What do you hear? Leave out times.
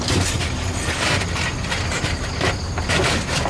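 Crickets chirping steadily in a high, continuous drone, with intermittent rustles and knocks from a cloth backpack and its straps being handled.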